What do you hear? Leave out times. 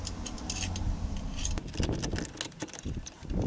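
Small metallic clicks and rattles as a refrigerator thermostat is handled and its arm is worked with a screwdriver.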